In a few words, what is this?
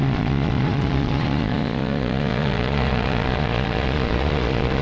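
outboard motor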